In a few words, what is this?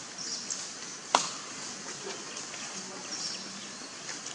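ambience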